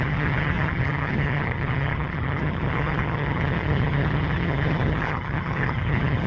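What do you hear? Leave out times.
Steady wind rushing over a handlebar-mounted GoPro's microphone on a mountain bike going fast downhill, mixed with the tyres rolling over a loose gravel road; the noise is heaviest at the low end.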